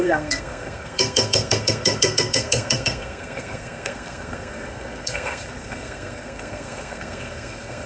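Metal spoon stirring in a granite-coated pot, clinking quickly against the pot about eight times a second for roughly two seconds, followed by a couple of single light knocks.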